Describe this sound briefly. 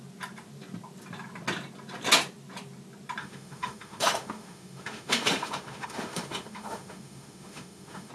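Plastic toys knocking and clattering as children handle them, in irregular sharp clicks and knocks.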